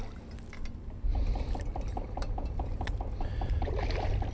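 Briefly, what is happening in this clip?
Water splashing as a hooked redfish thrashes at the side of the boat.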